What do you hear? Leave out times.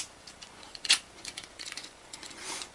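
Plastic parts of a Transformers Sentinel Prime figure clicking and rattling under the hands as a panel is opened and the fist is fitted inside. The clicks are few and scattered.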